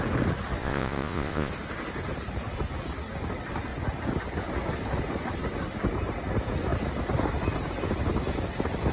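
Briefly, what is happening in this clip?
Steam-hauled train running, heard out of a carriage window: a steady rush of wind on the microphone over the rumble of the coach's wheels on the rails.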